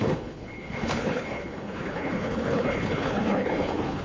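A vehicle's reversing alarm beeping steadily in short, high, evenly spaced beeps. About a quarter-second in there is a single sharp thud, as a heavy moray eel is dropped into a plastic fish crate.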